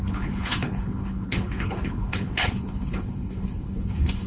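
Scattered light clicks and knocks of things being handled, over a steady low hum.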